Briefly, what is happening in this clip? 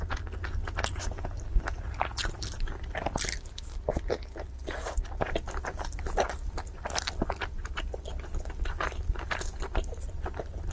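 Close-miked eating: biting and chewing a glossy brown wrapped roll, with irregular crunches and wet mouth crackles, over a steady low hum.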